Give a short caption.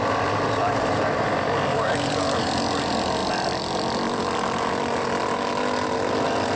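Several micro sprint car engines running together at low speed under caution, their many overlapping notes rising and falling a little.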